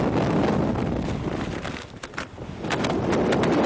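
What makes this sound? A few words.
wind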